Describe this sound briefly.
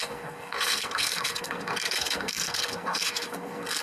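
A sharp 10 mm V-gouge pushed by hand through wood, carving deep grooves to separate tufts of hair. It makes a series of short, irregular scraping cuts.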